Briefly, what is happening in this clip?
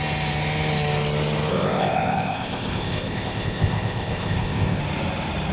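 Darjeeling Himalayan Railway B-class steam locomotive hauling a passenger coach past, a continuous running noise.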